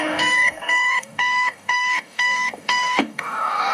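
Mobile phone alarm beeping, about two short even beeps a second, cut off with a click a little after three seconds in; a rushing hiss follows.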